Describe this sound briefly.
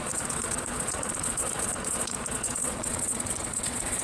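Falling snow pattering on surfaces close to the microphone: a dense, irregular ticking over a steady hiss.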